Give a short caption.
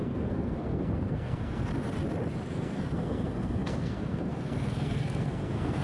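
Steady low rumble of city traffic, with passing hiss now and then.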